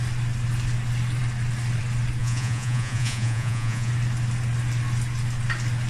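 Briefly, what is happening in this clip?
Braised eggplant and pork belly in sauce simmering and bubbling in a nonstick wok, over a steady low hum.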